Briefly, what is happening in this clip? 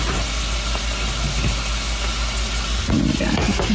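Diced onion and freshly added sliced mushrooms sizzling steadily in oil in a stainless steel pan.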